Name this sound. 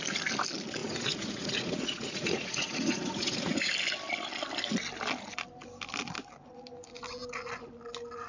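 running water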